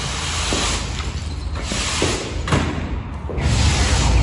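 Push broom swept in several long scraping strokes across a bare concrete floor, each stroke about a second long with short pauses between, clearing broken glass and debris.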